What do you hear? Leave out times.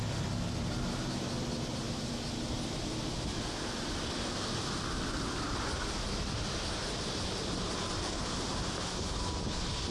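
Road traffic passing on the road alongside.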